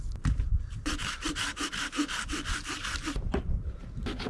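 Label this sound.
saw and axe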